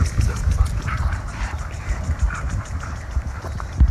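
Dogs panting and scuffling about at play, with a steady low rumble underneath.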